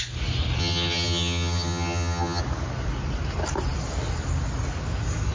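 Pro-Tech automatic folding knife firing its blade open with one sharp snap about a third of half a second in, then a fainter click about three and a half seconds in, over a low steady hum.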